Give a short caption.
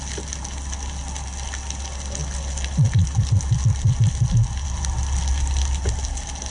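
Underwater ambience: faint water hiss.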